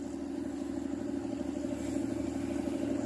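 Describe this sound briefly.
SRT GEK-class diesel-electric locomotive No. 4005 approaching at low speed.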